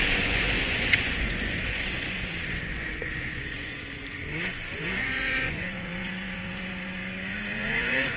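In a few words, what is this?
snowmobile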